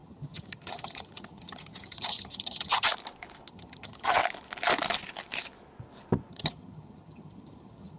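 Foil trading-card pack wrapper crinkling and tearing as it is pulled open by hand: a run of irregular crackles and rips, loudest between about two and five seconds in, ending with a couple of sharp clicks.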